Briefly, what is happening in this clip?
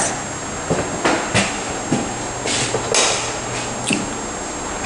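Footsteps on a hardwood floor: a string of irregular soft knocks and clicks.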